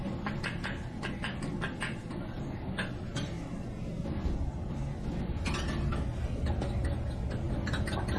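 Kitchen work sounds: repeated sharp clicks and knocks of utensils and cookware over a steady low rumble, the rumble growing louder about halfway through.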